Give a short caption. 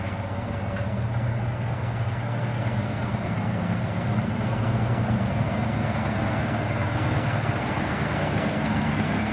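Diesel semi-truck engines running at low speed, a steady low drone as tractor units without trailers roll slowly past.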